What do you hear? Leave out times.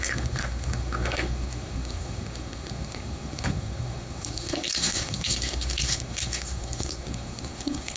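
Fingers squeezing and pulling at a soft rubber balloon toy, making irregular sticky crackles and clicks that come in clusters.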